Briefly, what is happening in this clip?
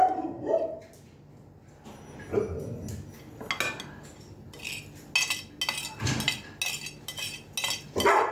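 Irregular clinks and knocks of cutlery and dishes, coming in quick runs at times, with a few louder scraping or handling sounds.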